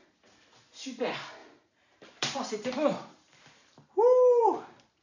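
A man's voice, out of breath at the end of a high-intensity interval workout: breathy exhalations and short wordless mutters, then one loud drawn-out vocal exclamation that rises and falls in pitch about four seconds in.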